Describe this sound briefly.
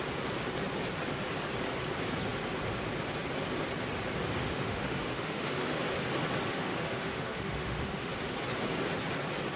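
Steady heavy rain.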